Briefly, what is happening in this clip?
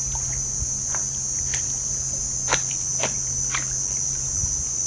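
Jack Russell terrier splashing as it wades in and paddles through shallow lake water.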